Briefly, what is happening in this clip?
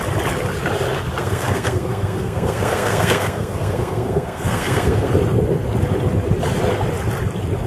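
Wind buffeting the microphone in repeated gusts over the faint, steady drone of a Sea-Doo GTi jet ski's engine running across the water some way off.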